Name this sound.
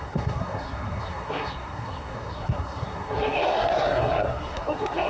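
football kick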